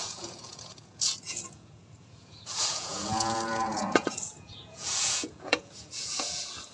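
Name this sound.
cow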